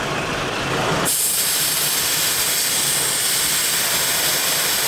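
Air hissing steadily out of an off-road tyre's valve as it is deflated for a dirt road. The hiss gets louder and sharper about a second in.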